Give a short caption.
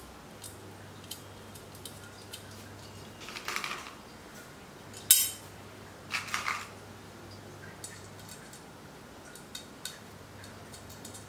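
Scattered metallic clinks and clanks of metal angle gusset bars and small bolts and nuts being handled and fitted to the legs of a CNC router stand.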